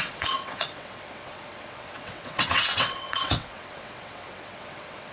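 A red desk service bell struck by a puppy's paws: two short dings about three seconds apart, each preceded by a clatter of the paws scraping and tapping on the bell.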